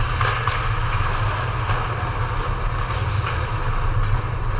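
Ice hockey game in an indoor rink: a steady low hum and hiss of rink ambience, with a few faint sharp knocks in the first two seconds.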